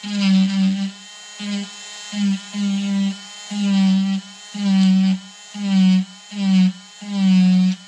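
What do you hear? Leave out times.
Handheld cordless rotary tool carving the bark off a juniper bonsai trunk to make a shari.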